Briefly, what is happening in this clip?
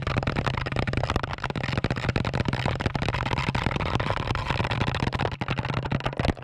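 Magic Chef top-loading washing machine on its spin cycle: a steady low motor hum under a dense, rapid rattling.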